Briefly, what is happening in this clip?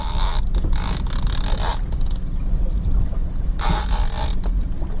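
Shimano Tiagra 30W lever-drag big-game reel whirring in several stretches during a fight with a bluefin tuna.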